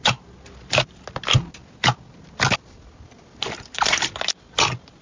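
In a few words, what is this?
slime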